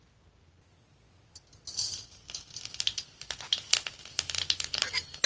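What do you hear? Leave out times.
Two short soft rustles.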